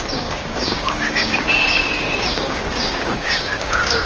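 A bird calling with a steady series of short notes, each falling in pitch, repeated about every half second.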